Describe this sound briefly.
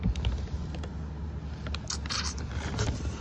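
Clear plastic wrapping crinkling and rustling as a wicker basket is handled, in scattered sharp crackles over a steady low rumble.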